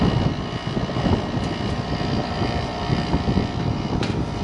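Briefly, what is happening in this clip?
Wind gusting across the microphone, a heavy rumble that rises and falls, with a faint steady mechanical hum beneath.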